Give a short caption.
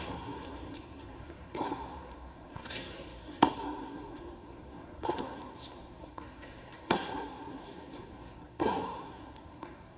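Tennis rackets striking the ball in a baseline groundstroke rally.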